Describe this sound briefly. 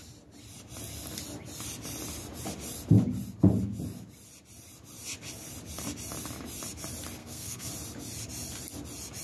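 A cloth rubbing pinstripe tape down onto a truck fender: a steady dry rubbing with several louder strokes scattered through it.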